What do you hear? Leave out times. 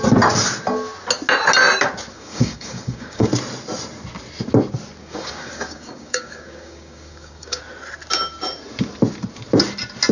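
Stainless steel measuring cup and metal spoon clinking, tapping and scraping as shortening is scooped from a tub and packed into the cup.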